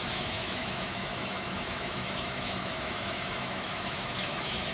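Kitchen sink faucet running a steady stream of water while hands are washed under it.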